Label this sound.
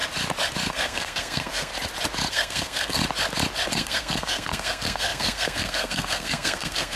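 bow drill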